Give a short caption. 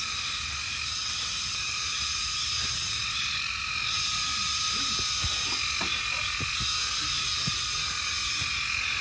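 Night chorus of insects and frogs: a dense, steady, high-pitched trilling and chirping.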